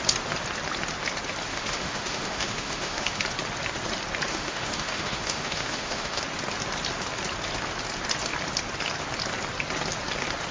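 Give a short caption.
Steady rain falling.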